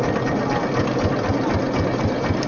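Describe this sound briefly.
Long-tail boat engine running steadily while the boat is under way, with a rapid, even knock.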